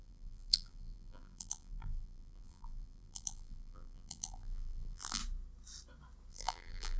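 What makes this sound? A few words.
computer mouse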